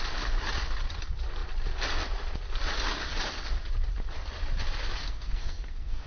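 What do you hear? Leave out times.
Plastic tarp rustling and crinkling in several bursts as it is pulled and spread over a boat, over steady wind rumble on the microphone.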